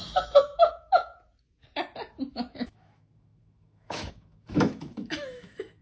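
A person laughing in short bursts, then a couple of sharp knocks.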